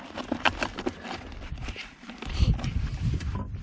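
Footsteps on loose rocky desert ground: irregular crunching clicks and knocks of gravel underfoot, with a low rumble of handling about two and a half seconds in.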